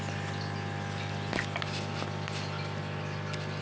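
Steady low hum with a few faint clicks about one and a half seconds in and again a little later.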